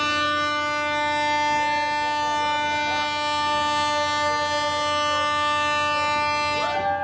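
Ferry's horn sounding one long, steady blast of about seven seconds, stopping near the end, as the ship approaches the harbour.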